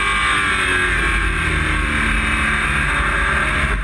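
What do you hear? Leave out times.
Race car engine heard from inside the cockpit, running loud and hard, its pitch climbing and dropping again and again as it is driven through the gears, over constant road and cabin noise.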